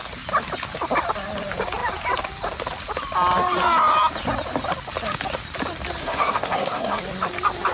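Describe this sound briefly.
A flock of chickens and roosters clucking steadily while feeding, with a few louder calls now and then.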